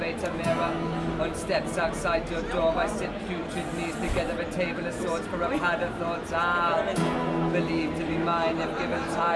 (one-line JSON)
{"title": "Rue Sibie - Bar de Maraîchers", "date": "2011-10-21 12:09:00", "description": "A Band of Buriers / hapenning N°1 / Part 7", "latitude": "43.30", "longitude": "5.39", "altitude": "53", "timezone": "Europe/Paris"}